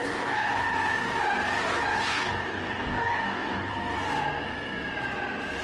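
Darby scraping across fresh earth plaster on a wall as it levels the surface, the loudest stroke about two seconds in. A steady high whine sounds underneath.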